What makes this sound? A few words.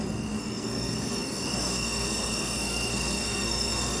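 lathe spindle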